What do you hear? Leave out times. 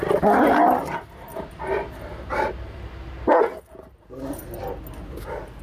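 Rottweiler barking at play: a series of short barks and yelps.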